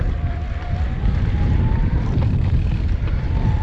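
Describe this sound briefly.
Electric mountain bike riding over a dirt trail. The motor's thin whine wavers up and down over heavy wind buffeting on the microphone and the rumble of tyres, with a few sharp clicks.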